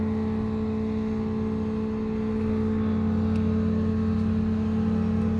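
Large engine running steadily: a low, even drone with fixed tones that does not rise or fall. A fainter, higher tone joins just after the start.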